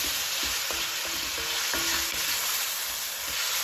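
Diced chicken thighs sizzling in hot olive oil in a pan while being stir-fried. The utensil scrapes and clicks against the pan here and there, with one sharp click a little after two seconds.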